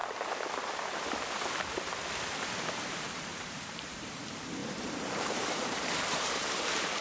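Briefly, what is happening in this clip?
Small waves breaking on a beach of smooth round pebbles and washing up over the stones and back.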